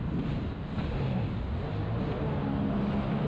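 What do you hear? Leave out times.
Sea-Doo Spark personal watercraft's three-cylinder Rotax engine running at race speed, its note shifting in pitch, with heavy wind noise on the microphone.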